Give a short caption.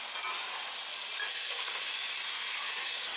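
Hot oil and chilli masala sizzling in a pot with yogurt just added.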